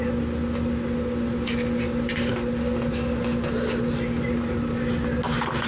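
Page of a glossy album photobook being turned by hand: a few faint paper clicks, then a short, louder rustle of the page about five and a half seconds in. A steady low hum runs underneath.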